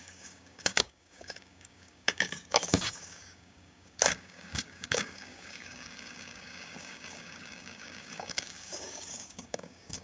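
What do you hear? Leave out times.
Fidget spinners being handled and set down on a table.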